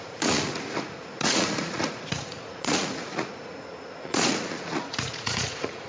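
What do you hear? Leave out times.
Aerial fireworks shells bursting.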